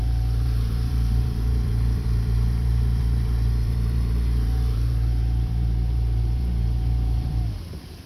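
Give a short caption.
Mercury outboard motor running steadily at speed, driving a jon boat.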